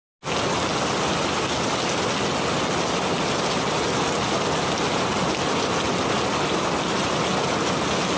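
Steady rain falling, starting after a brief silence about half a second in. A low rumble joins near the end.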